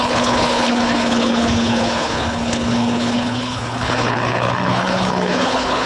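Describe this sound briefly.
Raptor E 700 electric RC helicopter in flight: the whine of its brushless motor, drivetrain and main rotor blades, rising and falling in pitch and loudness several times as it swoops back and forth.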